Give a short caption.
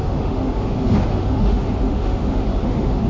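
Hong Kong double-decker electric tram running along its track, heard from on board: a steady low rumble of wheels and running gear, with scattered sharp clicks and knocks.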